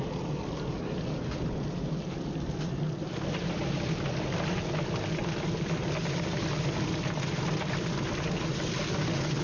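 A motor running steadily with a low hum and a rattling hiss, the hiss growing louder about a third of the way in.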